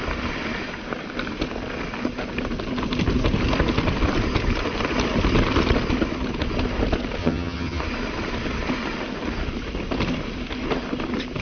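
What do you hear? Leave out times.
Mountain bike rolling fast down a loose sandy and gravel trail: steady tyre noise over dirt and small loose rocks, with frequent knocks and rattles from the bike.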